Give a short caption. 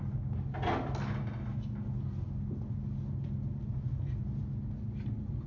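A horse working the latch of its wooden stable gate with its mouth: the metal latch and gate clack and knock now and then, about six sharp knocks spread out.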